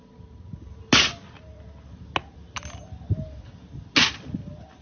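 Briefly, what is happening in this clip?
Metal parts of an old Husqvarna chainsaw being handled during disassembly.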